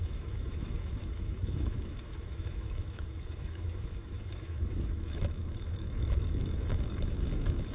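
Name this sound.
motor vehicle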